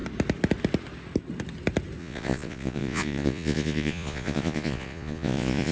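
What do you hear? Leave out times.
Distant battle gunfire from blank-firing small arms: irregular single shots with rapid machine-gun bursts.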